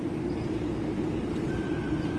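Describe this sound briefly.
City bus idling at the stop: a steady low engine drone.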